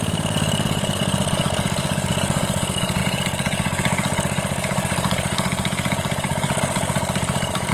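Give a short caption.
196cc single-cylinder engine of a concrete power trowel running steadily.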